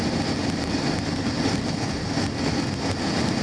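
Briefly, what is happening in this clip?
Airliner cabin noise from the jet engines and airflow: a steady rush.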